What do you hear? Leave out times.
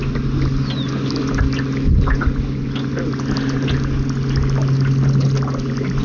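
Electric trolling motor humming steadily as the boat moves, with water lapping and trickling against the hull.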